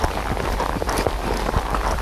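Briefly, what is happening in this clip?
A horse's hooves walking on a dirt trail: a steady run of irregular clip-clop steps, with wind rumbling low on the microphone.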